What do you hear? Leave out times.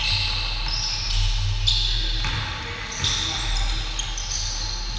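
Sneakers squeaking on a hardwood gym floor, many short high squeaks, with a basketball bouncing a few times during a full-court game. The sound echoes around a large gym hall.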